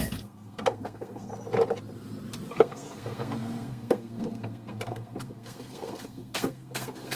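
Scattered clicks and knocks of a screwdriver and hands on the plastic back cover of a CRT television as its screws are taken out, over a low steady hum.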